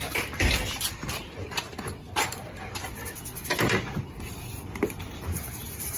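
Short clicks, scrapes and knocks of a pizza being sliced on a metal pan, with one sharper knock about four seconds in.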